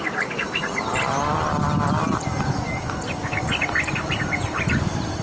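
Bird chirping in rapid series of short high notes, in two bursts, the second starting about halfway through. About a second in, a longer wavering, lower call joins for about a second and a half.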